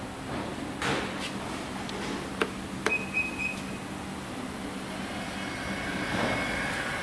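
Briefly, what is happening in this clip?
A sharp click as the button on the inside of the Nissan X-Trail's raised power tailgate is pressed.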